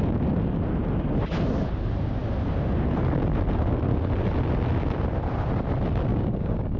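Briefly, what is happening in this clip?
Loud, continuous rush of freefall wind buffeting a skydiver's helmet-mounted camera microphone.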